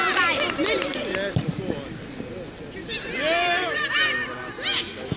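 Women footballers shouting and calling to each other on the pitch, short high-pitched calls in two spells, with one sharp thump about a second in.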